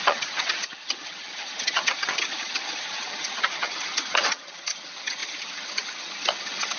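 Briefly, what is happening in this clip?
Hail falling: a steady hiss with many sharp, irregular clicks of single hailstones striking.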